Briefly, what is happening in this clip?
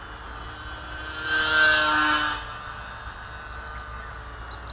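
Small electric RC biplane (E-Flite UMX Pitts) in flight.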